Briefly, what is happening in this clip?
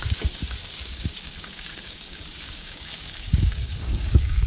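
Breaded fish fillets frying in hot oil in a skillet: a steady sizzling hiss with scattered pops, and occasional knocks as metal tongs turn and lift the pieces.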